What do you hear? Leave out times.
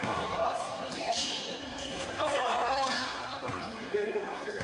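Basketball being dribbled on a hard gym floor during play, with players calling out to each other, all echoing in a large sports hall.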